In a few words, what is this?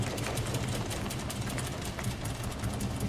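audience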